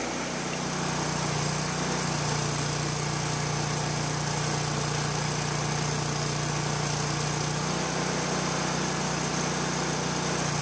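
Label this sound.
angle grinder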